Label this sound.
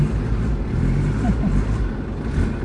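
jeepney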